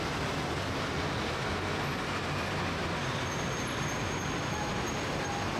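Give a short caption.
Steady traffic noise from a dense mass of scooters and motorcycles, a continuous wash of many engines with no single vehicle standing out.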